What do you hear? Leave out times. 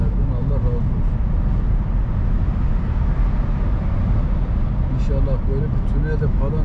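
Steady, low road rumble of a car heard from inside the cabin while driving through a road tunnel.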